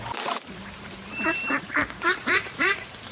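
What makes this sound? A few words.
duck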